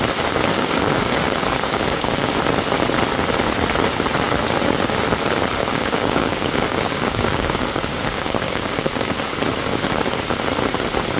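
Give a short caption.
Heavy monsoon rain falling steadily on a flooded paved road and roadside bushes, an even downpour with no letup.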